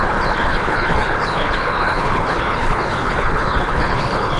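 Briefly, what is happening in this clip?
Countryside ambience.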